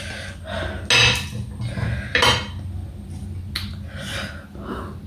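Metal fork and spoon clinking against a ceramic plate: two sharp clinks about a second and a half apart and a lighter one later, with soft rustling and breathing between.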